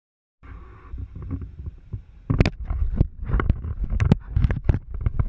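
A camera being mouthed and chewed by a large animal: close rumbling handling noise with many sharp knocks and scrapes against the camera. It starts about half a second in and grows louder and busier after about two and a half seconds.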